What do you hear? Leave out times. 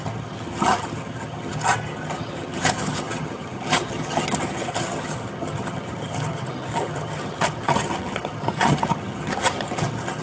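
Scattered faint clicks and taps of hands handling a tactical knee pad, fingers on its hard rubber cap and its strap and plastic buckle.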